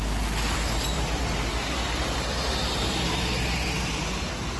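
Street traffic: a steady low rumble with road noise from passing cars.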